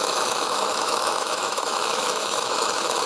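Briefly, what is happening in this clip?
Acetylene brazing torch flame hissing steadily while heating a copper liquid-line joint.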